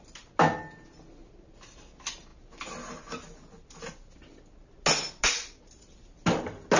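Hammer striking a flat-blade demolition screwdriver to drive it under a glued-on magnetic strip on a steel tool cart drawer: a handful of sharp metallic knocks, the loudest two in quick succession about four and a half seconds in and another about six and a half seconds in, with lighter scraping and ticks between.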